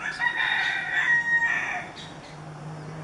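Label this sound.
rooster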